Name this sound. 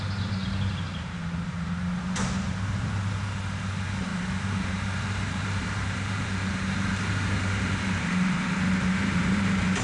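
truck engine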